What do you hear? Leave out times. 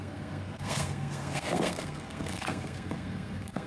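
Cardboard box and foam packing handled during unboxing: tape slit, flaps opened and foam lifted out, heard as faint, scattered scrapes and rustles.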